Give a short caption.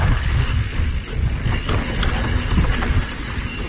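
Mountain bike ridden fast down dirt singletrack: a heavy, uneven rumble of wind buffeting the helmet or handlebar camera's microphone and tyres rolling over the dirt, with scattered clicks and rattles from the bike over bumps.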